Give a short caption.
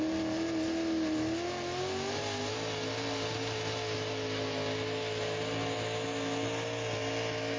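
Pro stock mini pulling truck's engine at full throttle under load as it drags the weight-transfer sled.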